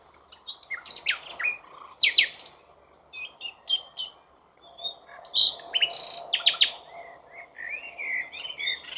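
Songbirds singing: a run of short chirps, quick falling whistles and buzzy notes in bursts, with brief gaps between phrases.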